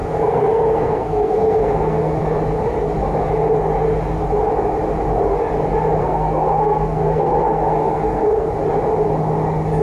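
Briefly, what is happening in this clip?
Bangkok MRT metro train running between stations, heard from inside the carriage: a steady rumble with a constant hum.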